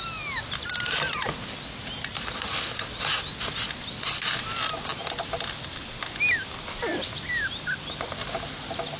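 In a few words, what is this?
puppy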